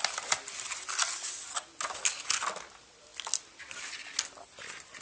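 Paper and cardstock rustling, with light taps, as handmade paper craft items are pulled one by one out of a paper gift bag and set down on a wooden table. The handling is busiest in the first three seconds and sparser after.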